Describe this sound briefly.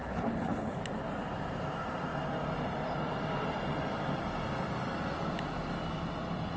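Jet airliner (a Boeing 777-200ER with Rolls-Royce Trent 800 engines) passing overhead on approach: a steady engine rumble with faint whining tones that slowly drift in pitch.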